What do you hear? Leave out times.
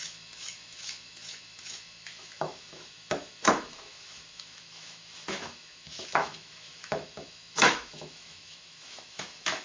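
Large kitchen knife chopping carrots on a plastic cutting board: a few scattered cuts.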